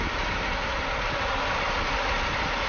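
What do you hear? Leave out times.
Steady rush of wind buffeting the microphone of a camera riding along on a racing bicycle at speed, mixed with tyre and road noise.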